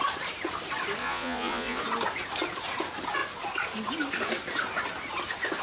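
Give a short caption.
A large flock of Ross 308 broiler chickens clucking, many short calls overlapping throughout.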